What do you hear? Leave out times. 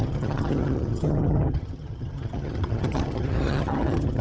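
Yeti 160E electric mountain bike rushing down a dirt trail.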